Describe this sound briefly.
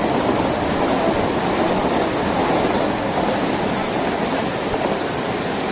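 Heavy rain pouring steadily in a dense, even hiss, with some wind on the microphone.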